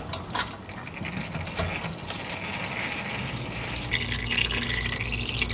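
Old automatic transmission fluid pouring and dribbling in thin streams from a loosened transmission pan into a metal drain pan, during a pan, filter and gasket change. It is a steady liquid splashing that grows brighter about two thirds of the way in, with a couple of sharp clicks near the start.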